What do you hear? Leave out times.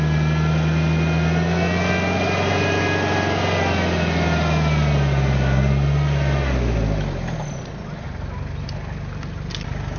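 An off-road 4x4's engine pulling under load through deep mud, its pitch rising and falling slowly as the revs change.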